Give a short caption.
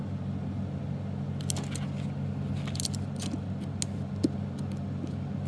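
Snap-off utility knife cutting slits into suede leather on a cutting mat: scattered scratchy slices and small clicks of the blade, over a steady low hum.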